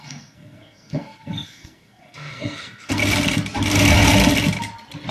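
Sewing machine stitching a patch pocket onto a shirt front in one short run of about two seconds, starting about three seconds in and stopping before five. A few light clicks of the cloth being handled come before it.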